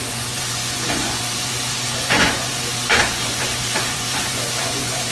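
Eggs with minced pork and pickled radish sizzling steadily in a frying pan as they are stirred, with two sharp clatters of the utensil against the pan a little before and after the middle.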